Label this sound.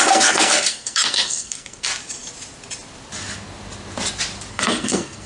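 hand saw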